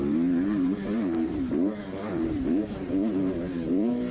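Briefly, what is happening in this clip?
Motocross bike engine heard from a camera mounted on the rider.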